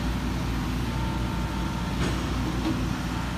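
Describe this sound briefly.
Volvo EC55D mini excavator's diesel engine idling steadily.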